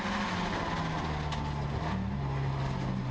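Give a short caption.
Race car's engine heard from inside its stripped cabin during a speedway heat.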